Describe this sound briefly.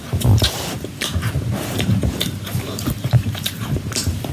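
A person chewing crunchy Café Noir cookies close to the microphone: faint, irregular crunches and mouth clicks throughout.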